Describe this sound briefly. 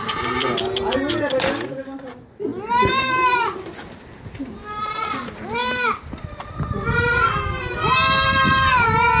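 A pen of young goat kids bleating, many calls overlapping, each a wavering cry.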